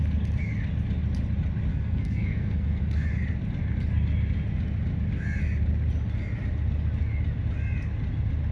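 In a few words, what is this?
diesel locomotive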